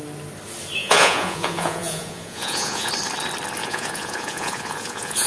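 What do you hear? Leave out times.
Squid curry simmering in a pot on a gas stove.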